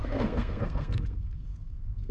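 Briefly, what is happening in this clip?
Wet handling noises as a hook is worked out of a freshly caught fish's mouth, with water trickling and lapping at the boat and a steady low rumble underneath.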